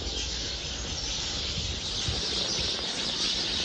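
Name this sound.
birds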